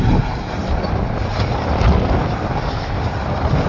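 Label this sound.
heavy machinery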